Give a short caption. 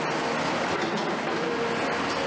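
Cat 336F long-front demolition excavator with its C9.3 diesel and hydraulics running under load, a steady whine coming and going, as its crusher jaws bite into a concrete floor slab. Scattered cracks and clatters of breaking concrete and falling rubble.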